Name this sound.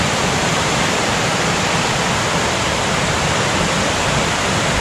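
creek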